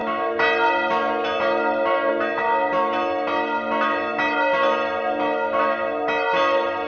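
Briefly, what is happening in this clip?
The bells of a three-bell church peal ringing together, heard close up inside the belfry. Two were cast by Rincker in 1952, one with strike note A, and one by Johann Peter Bach in 1759, with strike note C-sharp.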